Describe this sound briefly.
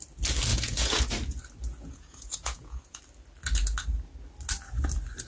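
Desk handling noises: light taps, clicks and short paper-and-plastic rustles as a roll of washi tape is picked at and fiddled with, in irregular bursts with a few sharp ticks.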